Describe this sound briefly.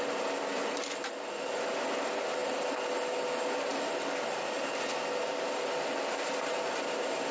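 Steady machinery drone with a constant hum, the background noise of a machine workshop, with a few faint clicks of metal fuel-pump parts being handled.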